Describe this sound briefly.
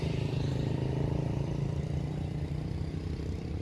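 Outdoor traffic ambience.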